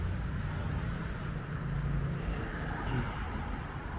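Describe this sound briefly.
Road traffic going by.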